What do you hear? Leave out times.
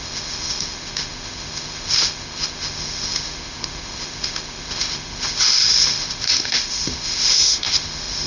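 Origami paper being folded in half and creased flat by hand on a tabletop: soft rustling and sliding of the sheet, with a few sharper crinkles.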